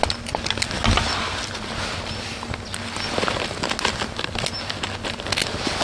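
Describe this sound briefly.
Sharp wooden knocks of a fixed-blade knife chopping and striking a small branch.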